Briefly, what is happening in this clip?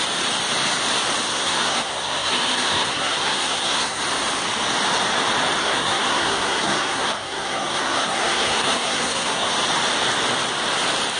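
Heavy rain pouring down onto a wet street, a steady, dense hiss.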